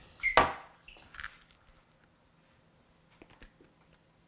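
A metal baking sheet is set down on a wooden counter with a sharp clatter about half a second in. A few lighter taps and clicks follow as a disposable aluminium foil muffin tin is set onto it.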